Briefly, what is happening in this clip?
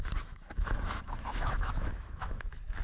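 Wind buffeting an action camera's microphone, with irregular rubbing and knocking as a large trevally and gear are handled in a small outrigger canoe.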